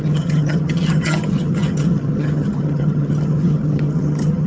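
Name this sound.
handling noise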